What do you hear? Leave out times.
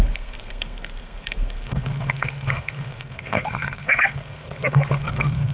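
Underwater sound picked up by a diver's camera: scattered clicks and crackles.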